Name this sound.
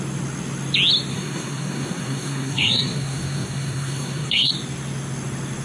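bird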